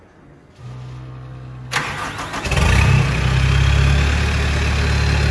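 Kubota 3.3-litre common-rail diesel in a GMC Sierra 1500 being remote-started. A low hum comes on about half a second in, the starter cranks briefly about one and a half seconds in, and the engine catches and settles into a steady idle. The sound cuts off abruptly near the end.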